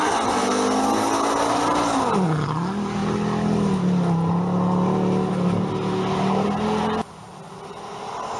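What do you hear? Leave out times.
Rally cars at full speed on a gravel stage, heard in several separate passes: engines revving hard, the pitch climbing and dropping with each gear change and lift.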